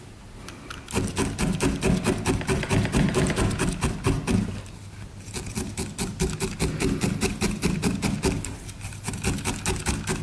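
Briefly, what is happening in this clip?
A multi-needle felting pen stabbing again and again into a ball of wool roving on a foam felting mat, in a quick, even rhythm of soft crunchy pokes.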